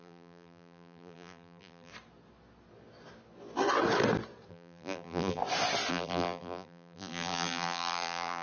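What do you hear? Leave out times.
Cardboard packaging of a diecast model motorcycle being handled.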